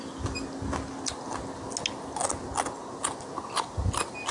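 Close-up eating sounds: chewing with scattered sharp mouth clicks and smacks, about one or two a second, with a couple of soft low thuds.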